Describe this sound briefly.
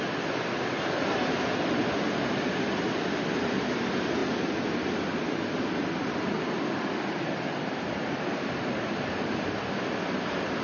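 Steady rush of ocean surf washing on the shore.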